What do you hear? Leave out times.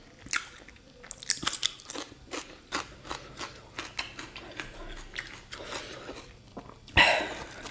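Close-miked chewing of a mouthful of tandoori soya chaap: wet smacks and lip clicks with a few louder bites and crunches.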